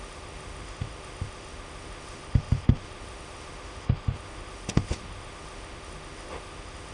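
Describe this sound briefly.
Computer mouse clicks picked up by the microphone.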